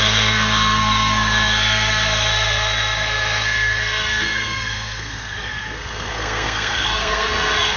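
Vario scale radio-controlled Schweizer 300C model helicopter lifting off and climbing away, its motor and rotor running steadily with several held tones. The sound grows fainter in the second half as the model gains height and distance.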